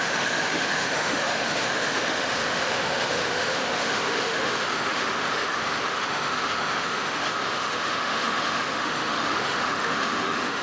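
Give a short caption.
OO gauge model locomotive running on the layout track.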